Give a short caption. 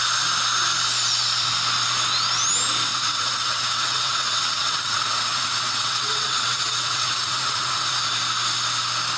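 Dental suction hissing steadily.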